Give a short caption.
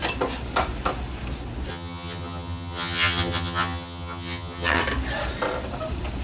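Irregular clicks and knocks of hand tools and balsa parts being handled and set down on a workbench, with a few short scraping strokes, over a steady low hum.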